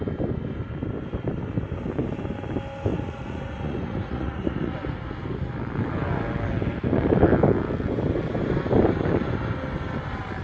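Align T-Rex 700 Pro electric RC helicopter flying overhead on a 12S battery: rotor whoosh with a steady motor and gear whine. It grows loudest about seven and a half seconds in, again a second and a half later, then fades.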